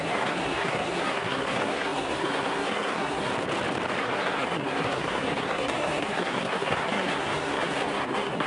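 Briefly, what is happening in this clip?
Steady wind and road noise from a car driving along, an even rush with no changes and no distinct engine note.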